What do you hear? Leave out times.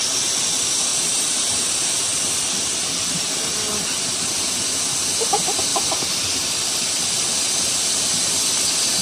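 Chickens clucking faintly a few times over a steady high hiss.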